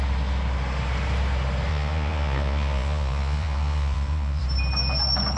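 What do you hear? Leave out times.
Kobelco SK210 excavator's diesel engine running steadily under load as the machine works.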